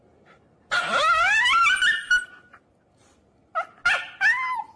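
Shiba Inu screaming in protest while its nails are clipped: one long drawn-out cry rising in pitch about half a second in, then a couple of shorter cries about three and a half seconds in.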